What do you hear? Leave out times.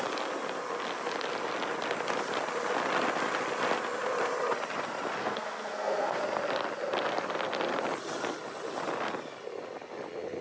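Motorcycle engine running while riding, with wind noise over the microphone.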